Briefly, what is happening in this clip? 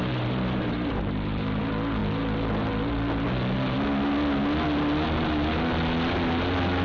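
Race car engine heard loud from inside its stripped cabin, its pitch climbing and falling as it is driven hard on and off the throttle.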